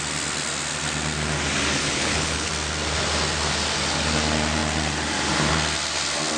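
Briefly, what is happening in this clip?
High-pressure washer spraying: the water jet hisses steadily as it hits a tree root to strip its bark, over the washer's motor hum.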